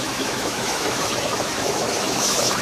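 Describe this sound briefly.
Tap water running onto dry ice in a washbasin.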